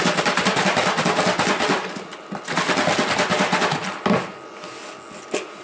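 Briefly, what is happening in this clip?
Boiled quail eggs rattling inside a closed plastic food container with water, shaken hard in two bouts so the shells crack and loosen for peeling.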